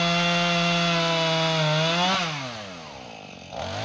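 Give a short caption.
Two-stroke chainsaw cutting an oak log into blocks: it idles.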